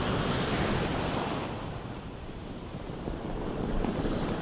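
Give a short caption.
Sea surf washing onto the shore, with wind on the microphone.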